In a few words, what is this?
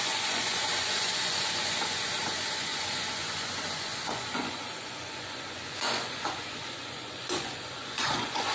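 kadhai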